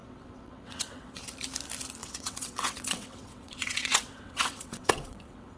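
Small aluminium aerosol cans of Avène thermal spring water being handled: irregular clicks, crinkles and rubbing, with the plastic cap coming off one can, ending in a sharp click about four and a half seconds in.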